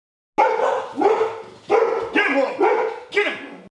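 A dog barking, about six barks roughly half a second apart.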